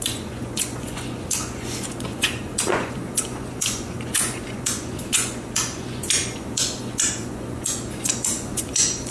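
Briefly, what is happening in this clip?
Messy eating of Buffalo Wild Wings chicken wings.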